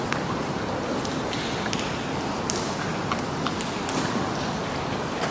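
Light rain falling on wet concrete and puddles: a steady hiss with scattered faint ticks.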